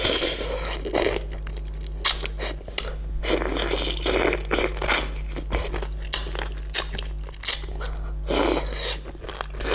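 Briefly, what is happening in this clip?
Close-miked chewing of tender fish in a spicy sauce, with irregular wet mouth clicks and smacks. A steady low electrical hum runs underneath.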